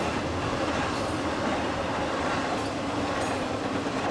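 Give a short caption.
Intermodal freight train of truck trailers on flatcars rolling past: a steady rumble and clatter of steel wheels on rail, with a few brief high wheel squeals here and there.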